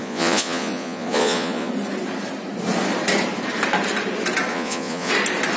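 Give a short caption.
Screwdriver and hands clicking and knocking against an Ilve Majestic oven door's glass panels and metal trim: a string of irregular sharp taps.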